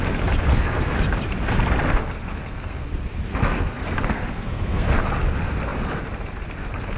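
Downhill mountain bike descending a dirt trail at speed: tyres rolling over the dirt and wind buffeting the microphone, with the bike rattling and clicking over bumps and a hard knock about three and a half seconds in.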